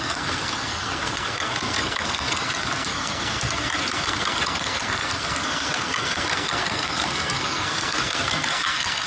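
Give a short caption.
HO scale model tank cars rolling past on the track. Their metal wheels click in quick clusters over the rail joints above a steady running hum.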